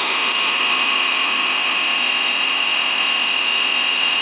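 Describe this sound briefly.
Electric chainsaw switching on and running with a steady high whine as its chain saws into a watermelon.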